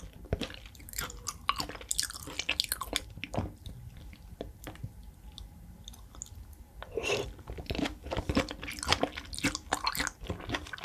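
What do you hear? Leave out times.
Close-miked wet chewing of raw beef and sea urchin roe: soft, squishy mouth sounds with many small, irregular lip and tongue clicks.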